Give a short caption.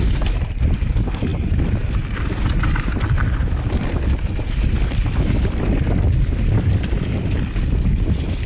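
Wind buffeting the microphone over a continuous low rumble, with scattered rattles and knocks, as from a mountain bike being ridden over a trail.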